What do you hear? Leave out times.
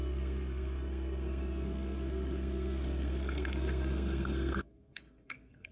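Spinn centrifugal coffee maker running a steady hum while brewing espresso into the cup.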